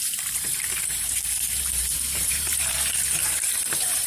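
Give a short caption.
Tap water running steadily into a plastic basin of vegetables, splashing as hands rinse them.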